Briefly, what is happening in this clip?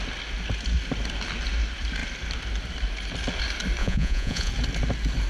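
Sled hockey sled gliding across rink ice: blades scraping and stick picks jabbing into the ice in strokes, over a steady low rumble.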